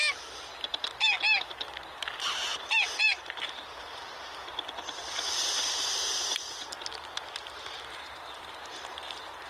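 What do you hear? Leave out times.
Greylag geese honking.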